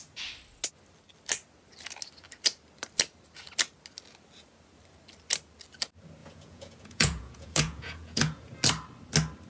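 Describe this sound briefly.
Hands pressing, squeezing and poking slime, making a string of sharp pops and crackles.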